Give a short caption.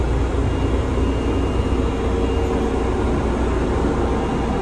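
Steady machinery hum inside a Kintetsu 7020 series electric train car.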